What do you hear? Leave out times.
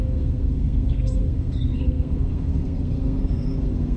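Small birds chirping in short calls and a brief trill over a steady low outdoor rumble.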